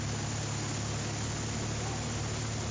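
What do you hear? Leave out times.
Motorboat engine running steadily at speed under the rush of its churning wake and wind buffeting the microphone, while towing inflatable tubes.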